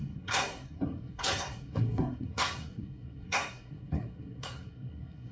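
About eight sharp knocks and clicks, irregularly spaced, as a wooden crosspiece with a hanging eye bolt and chain is pushed and tapped into place between two ceiling joists.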